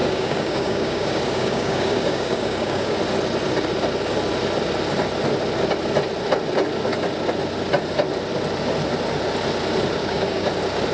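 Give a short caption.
Fairmont MT14 rail motorcar running along the track, its engine, chain drive and wheels on the rails making a steady mechanical rumble.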